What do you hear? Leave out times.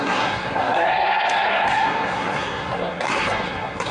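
Badminton rally on a wooden gym floor: a string of sharp racket hits on the shuttlecock and footfalls on the court.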